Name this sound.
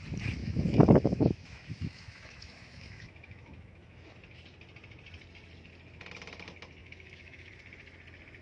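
wind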